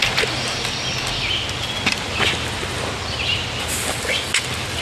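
Outdoor background with faint bird chirps, broken by a few sharp clicks or snaps. The loudest comes about four and a half seconds in.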